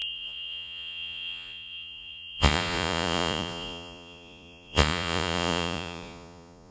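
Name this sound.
shotgun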